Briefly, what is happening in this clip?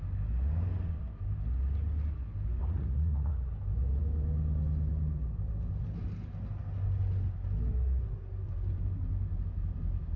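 Ford F350 Super Duty dually pickup's engine running as the truck manoeuvres.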